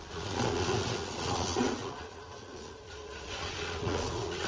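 Commercial kitchen dishwashing noise: water and machinery running steadily with a faint hum, and a single clank of metal ware about two seconds in.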